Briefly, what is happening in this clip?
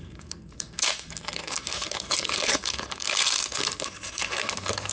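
Foil Pokémon booster pack wrapper being crinkled and torn open.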